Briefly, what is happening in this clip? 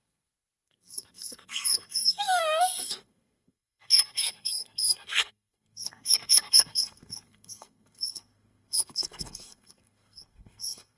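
Puppies squeaking and whimpering.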